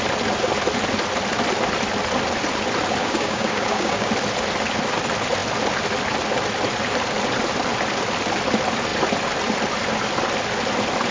Park Springs Park, Bentonville, Arkansas, USA - Park Springs Park Spring
Park Springs Park spring
23 April 2022, ~14:00